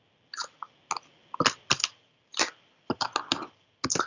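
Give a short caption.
A deck of tarot cards being shuffled by hand.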